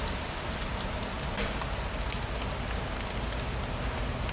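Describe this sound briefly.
Light patter and scattered soft clicks over a steady hiss: puppies' paws scuffling in thin snow and dry leaves as they wrestle.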